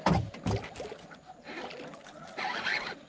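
Baitcasting reel being cranked to bring in a hooked snapper, with scattered sharp clicks and knocks and a short rustling burst near the end.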